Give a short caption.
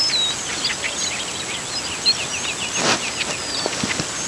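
Bare feet stepping through dry grass, each step a brief crackling rustle.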